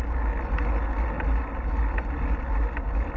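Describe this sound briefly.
Wind buffeting the GoPro's microphone on a moving bicycle: a steady, loud, low rumble.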